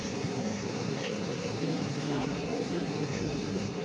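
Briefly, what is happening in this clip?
Steady mechanical hum of workshop machinery.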